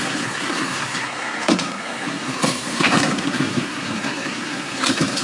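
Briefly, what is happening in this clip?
Automated side-loader garbage truck emptying a trash cart, with a series of sharp knocks and bangs as the arm works the cart.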